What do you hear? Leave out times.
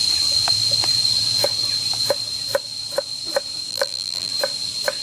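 Kitchen knife chopping tomatoes on a cutting board.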